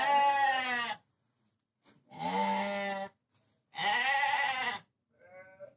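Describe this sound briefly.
Penned sheep and goats bleating: three long calls.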